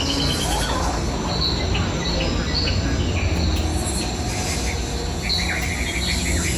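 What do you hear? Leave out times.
Rapid trains of insect-like chirping mixed with bird calls over a steady low rumble.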